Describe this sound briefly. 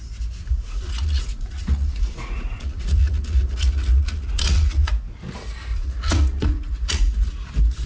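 Irregular plastic clicks, rattles and knocks of engine-bay hoses, clips and connectors being worked loose by hand, over a low, uneven rumble.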